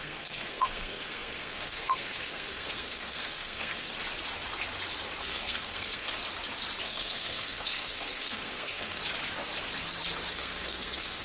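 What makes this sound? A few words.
hiss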